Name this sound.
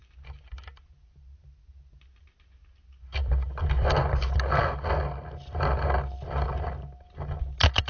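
gear rattle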